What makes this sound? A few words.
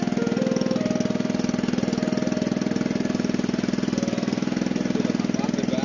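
engine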